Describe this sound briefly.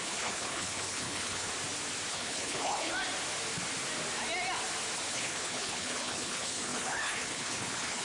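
Heavy rain pouring down, a loud steady hiss, with scattered distant shouts and voices through it.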